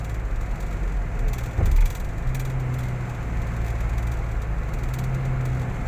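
Car driving along an elevated expressway: steady low engine and road rumble, with one brief thump about one and a half seconds in.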